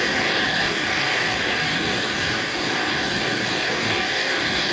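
Royal Master TG 12x4 centerless grinder running, its 12-inch grinding wheel and its regulating wheel turning at about 55 RPM, a steady even machine sound.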